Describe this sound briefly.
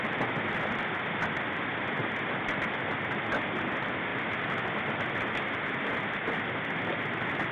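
Loud, heavy hail pelting down in a dense, steady downpour, a continuous rush of hailstones striking the ground and nearby surfaces with no let-up.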